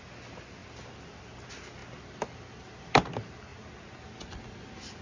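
Steady low room hum with a few light clicks from handling a plastic saddlebag lid and speaker grille, including one sharp click just past the middle.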